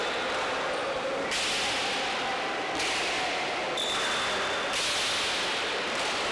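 Pelota ball cracking sharply against the frontón wall and off the players' strokes during a rally, each hit ringing out in heavy echo. New cracks come every one to one and a half seconds.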